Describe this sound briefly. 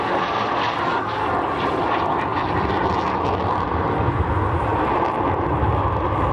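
Lockheed Martin F-35A's Pratt & Whitney F135 afterburning turbofan at high power with the afterburner lit, loud steady jet engine noise.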